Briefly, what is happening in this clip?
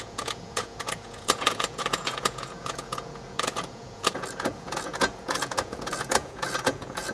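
Irregular small metal clicks and clinks of bolt hardware being handled: nuts and sandwich plates going onto a rooftop tent's mounting bolts.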